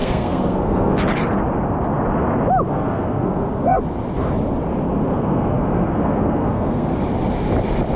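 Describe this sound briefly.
Roar of whitewater rapids and water splashing over the kayak and the action camera, with water and wind buffeting the microphone.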